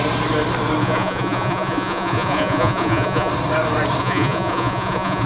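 Steady rushing of a handheld gas torch flame playing on polyisocyanurate foam board, over a low, steady hum.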